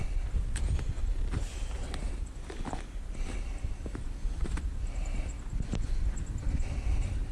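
Footsteps walking through fresh snow in an uneven series of steps, over a steady low rumble.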